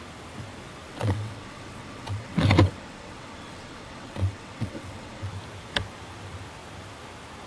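Camcorder handling noise: scattered clicks and knocks with dull thumps over steady tape hiss. The loudest cluster comes about two and a half seconds in, with a few single clicks after it.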